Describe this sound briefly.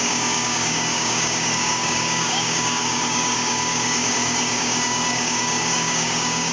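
Speedboat engines running steadily under way, heard from inside the cabin: an even drone with a constant low hum and a thin whine.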